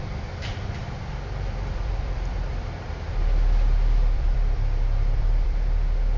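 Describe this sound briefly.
Alexander Dennis Enviro500 double-decker bus's engine and drivetrain running while it drives, heard from inside the upper deck.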